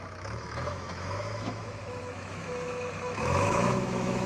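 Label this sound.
backhoe loader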